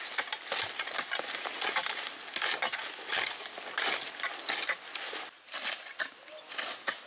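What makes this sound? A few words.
wood knocking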